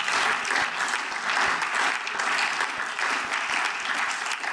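Applause from the members of a parliament: many people clapping steadily.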